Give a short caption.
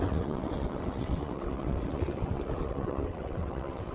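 Wildfire noise with strong wind buffeting the microphone. After a sudden cut, burning trees crackle with many sharp pops over the wind.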